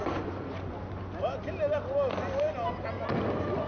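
Two sharp bangs of riot-police fire, about three seconds apart, with men's voices shouting between them.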